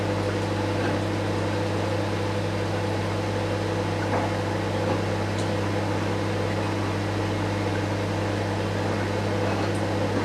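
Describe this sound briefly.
Microwave oven running at 700 W while heating 400-grit silicon carbide, a steady hum with a few faint ticks.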